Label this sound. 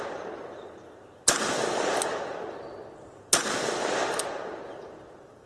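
revolver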